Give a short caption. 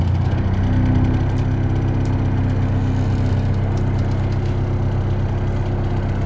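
A narrowboat's diesel engine running steadily, with the boat slipped into gear while held on its centre rope.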